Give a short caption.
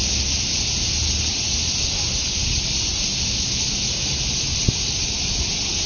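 A chorus of cicadas buzzing, a steady, high, rapidly pulsing drone.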